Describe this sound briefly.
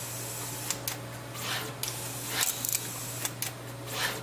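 Pick-and-place machine at work placing capacitors on a panel of circuit boards.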